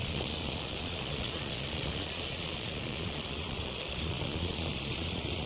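Steady rushing hiss of a small river flowing, with wind rumbling unevenly on the microphone.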